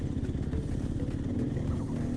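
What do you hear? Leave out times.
Enduro dirt bike engine buzzing under way on a trail.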